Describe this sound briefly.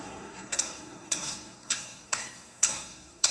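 Metal spatula clanking and scraping against a wok as cooked ampalaya (bitter melon) with egg is dished out.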